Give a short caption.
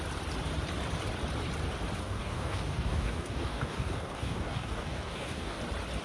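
Heavy rain pouring down onto a paved street in a storm, a steady hiss of falling and splashing water, with a low rumble of wind on the microphone underneath.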